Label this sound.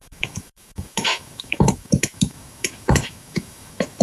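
clicks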